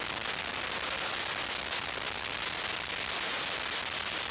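A field of dirt track race cars running at speed around the oval, their many engines blending into one loud, steady wash of noise.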